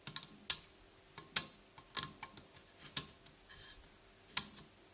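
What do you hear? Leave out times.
Irregular sharp clicks and taps of a metal hand tool and a soldering iron tip against the circuit board and aluminium chassis of a CB amplifier being soldered.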